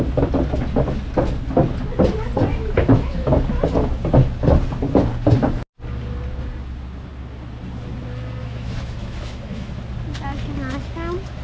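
Footsteps knocking on the wooden boards of a covered walkway, several a second, over a steady low hum. It cuts off about five and a half seconds in to a quieter outdoor background with the same hum.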